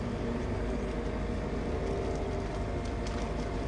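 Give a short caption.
Bobcat E42 mini excavator running under work as its bucket and thumb grab and drag felled trees: a steady engine drone with a whine that shifts slightly in pitch as the arm moves.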